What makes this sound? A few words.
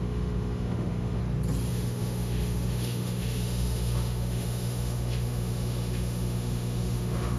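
running water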